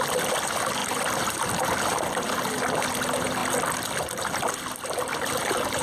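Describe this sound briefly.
Water splashing and trickling against a small camera sled riding along the surface: a continuous run of small, close splashes with no break.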